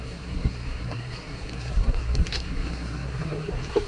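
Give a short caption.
Irregular low buffeting and water noise around an inflatable canoe on a choppy river.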